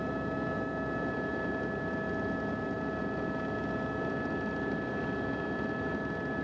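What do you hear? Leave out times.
Steady cabin noise of a passenger aircraft in flight: engine drone and rushing air, with a few steady whining tones.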